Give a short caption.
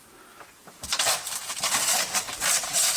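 Foil-faced foam insulation panels being pulled out and set down, scraping and rubbing against the foil-lined walls with crackles and knocks.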